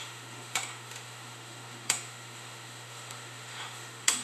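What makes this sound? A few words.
spoon stirring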